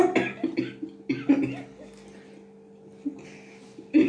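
A woman coughing in fits while eating pani puri: the spiced water has gone down the wrong pipe. A cluster of coughs comes in the first second and a half, and another just before the end.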